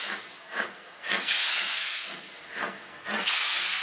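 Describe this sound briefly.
Midland Railway 3835 Class (4F) 0-6-0 steam locomotive working a goods train.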